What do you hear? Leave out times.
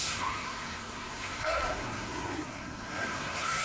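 Swinging pirate-ship fairground ride in motion: a steady low rumble with three sharp hisses.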